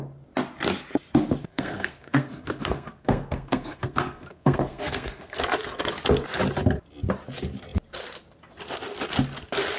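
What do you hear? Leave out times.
Hard white plastic ice-mold parts handled: repeated clicks and knocks as pieces are turned over, set down and fitted together.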